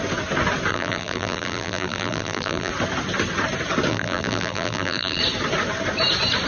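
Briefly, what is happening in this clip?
Close-up eating sounds: soft chewing, mouth clicks and crunching bites of raw vegetables and a spicy beef salad.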